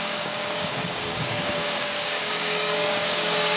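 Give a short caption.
Electric radio-controlled model helicopter flying overhead.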